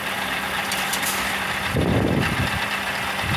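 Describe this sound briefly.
Scania R580's V8 diesel engine running steadily as the truck manoeuvres at low speed.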